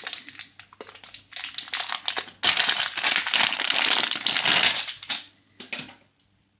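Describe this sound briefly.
Packaging handled by hand during an unboxing.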